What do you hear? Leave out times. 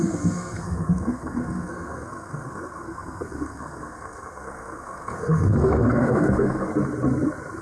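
Scuba diver's regulator breathing heard underwater.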